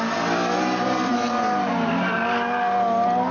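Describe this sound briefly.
Front-wheel-drive race car engines revving hard, their pitch climbing and dropping over and over as the cars accelerate and brake around the course, with tyres skidding at times.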